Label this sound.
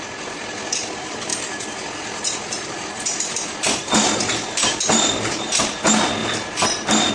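power press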